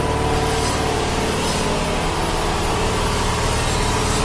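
An engine running steadily, a constant hum without change in pitch.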